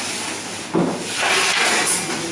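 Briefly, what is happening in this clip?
Sliding and scraping sounds with a sharp knock, typical of things being pushed and handled.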